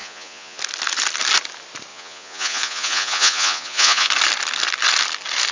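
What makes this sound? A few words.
plastic packet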